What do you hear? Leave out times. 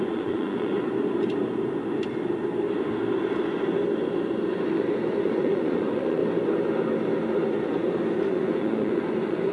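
Steady engine drone heard from inside an aircraft cockpit in flight, played through a computer speaker and re-recorded.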